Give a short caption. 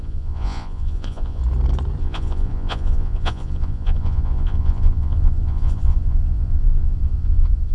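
Car interior noise while driving.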